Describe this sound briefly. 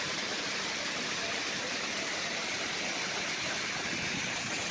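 Swimming-pool fountain jet spraying and splashing onto the water surface: a steady rushing hiss, with a faint steady hum under it.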